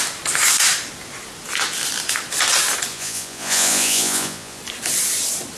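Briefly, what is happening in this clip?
A large sheet of kami origami paper being handled and folded, rustling and crinkling in short crisp bursts as folds are made and creases pressed flat.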